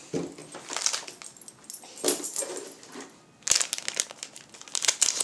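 Plastic snack packet of sour candy straws crinkling and crackling in the hands in irregular bursts as it is handled and opened. A couple of short, lower sounds come about half a second and two seconds in.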